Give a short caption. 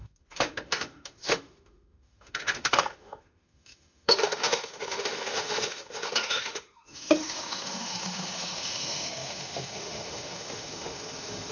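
Tap water running into an empty tin can.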